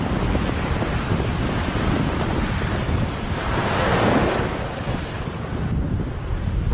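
Ocean surf breaking and washing up the beach, with wind buffeting the microphone as a low rumble. A wave breaks loudest about four seconds in.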